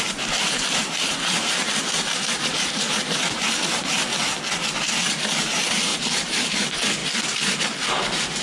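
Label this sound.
stencil brush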